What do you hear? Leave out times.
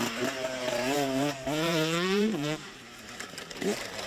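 Two-stroke dirt bike engine revving in repeated bursts, its pitch wavering up and down.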